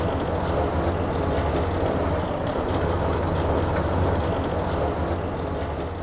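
1937 Leyland turntable-ladder fire engine's engine running steadily while parked, a low even rumble with mechanical noise over it, fading out near the end.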